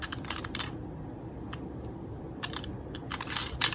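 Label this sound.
plastic handling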